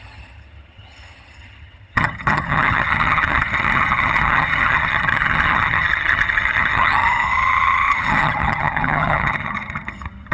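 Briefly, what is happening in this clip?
1/10-scale 4WD RC truck driving on a concrete floor, heard from a camera mounted on the truck: its motor whines up and down in pitch as it speeds up and slows, over steady tyre and drivetrain noise.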